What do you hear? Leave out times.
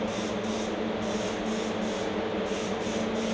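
Air-fed HVLP spray gun hissing in many short bursts as paint is sprayed onto an engine block, over the steady hum of an air compressor running.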